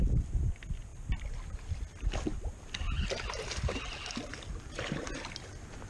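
Hooked fish thrashing and splashing at the water's surface while it is reeled in on a spinning reel, with heavy low bumps near the start.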